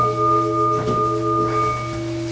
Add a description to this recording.
Chanting and bells, Zen Buddhism class, Ryuo-den hall, Kencho-Ji temple, in Kamakura town. Recorder LS-10